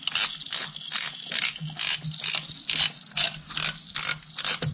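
Socket ratchet clicking steadily, about two to three clicks a second, as a drain plug under a Yamaha Nytro snowmobile engine is backed off.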